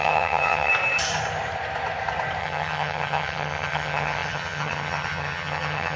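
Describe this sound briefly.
An HO scale Athearn GP9 model locomotive's Tsunami 2 sound decoder plays a simulated EMD diesel prime mover through the model's onboard speaker as the locomotive switches.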